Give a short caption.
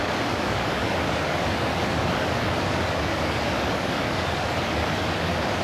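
Steady rushing of river water flowing.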